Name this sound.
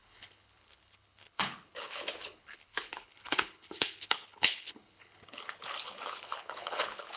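plastic bag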